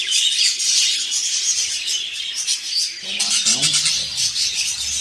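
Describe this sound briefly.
A room full of budgerigars chattering and chirping, a dense, continuous warble of quick high chirps.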